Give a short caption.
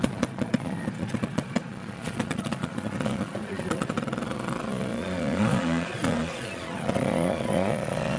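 Trials motorcycle engine running at low revs with a quick, even beat while the bike crawls over the ground.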